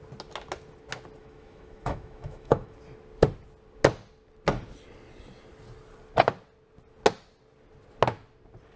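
Toyota 4Runner rear-hatch plastic trim panel being pushed and slapped into place by hand: about a dozen sharp knocks and snaps, irregularly spaced, as its pressure pins and retaining clips seat.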